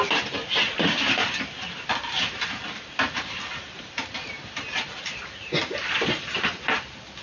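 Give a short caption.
Krupuk crackers frying in hot oil in a wok, with a metal spatula scraping and knocking against the wok at irregular moments. Animal calls sound now and then in the background.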